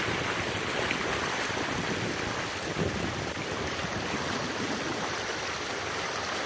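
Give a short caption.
Steady rush of water as a moving boat's bow pushes through the river, picked up by a phone at the bow, with some wind on the microphone.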